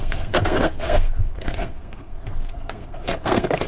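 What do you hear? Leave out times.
Packaging being handled while parts are unboxed: plastic wrap and bubble wrap crinkling, with the rustle and clicks of a small cardboard box being opened.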